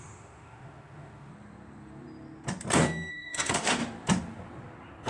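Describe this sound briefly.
Multimeter continuity beeper.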